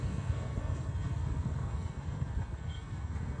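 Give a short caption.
Steady low rumble of street traffic.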